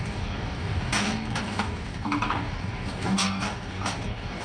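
Steady low rumble of an idling engine, with several short sharp clanks of metal work on the exhaust hardware, the loudest about a second in.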